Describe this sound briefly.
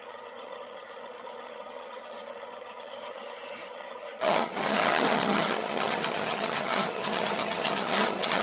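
Ridgid K50 sectional drain machine snaking a root-clogged sewer drain.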